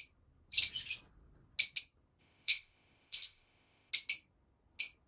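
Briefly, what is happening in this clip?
Lovebirds calling in high-pitched voices.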